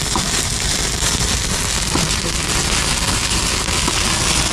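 Open wood fire crackling and hissing as skewered chunks of pork roast in the flames, with scattered sharp pops.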